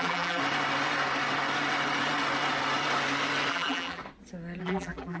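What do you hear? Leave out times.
Electric blender running at a steady speed, blending a shake.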